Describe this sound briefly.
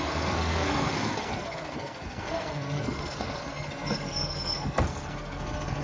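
Iveco side-loading garbage truck working its hydraulic arm: the diesel engine revs up and settles back as the arm lifts, tips and lowers wheelie bins, with rising and falling hydraulic whines.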